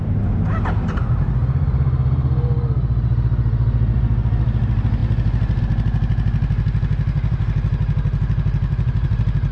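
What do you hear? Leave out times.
VOGE motorcycle engine idling steadily.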